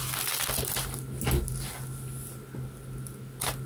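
Paper pages of a ring-binder notebook rustling as they are leafed through, with a short click about three and a half seconds in, over a faint steady hum.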